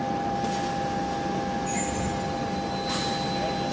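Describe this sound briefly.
Steady hum of hot-forging line machinery: several unchanging tones over an even noisy drone, with a few faint clicks.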